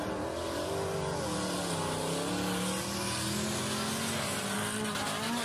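Several stock cars racing on a dirt track, their engines revving, the pitch rising and falling as they accelerate and ease off.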